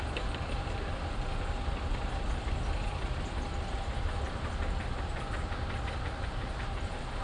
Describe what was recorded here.
mechanisches laufband für fussgänger auf stadtbrücke, morgens, soundmap nrw, - social ambiences, topographic field recordings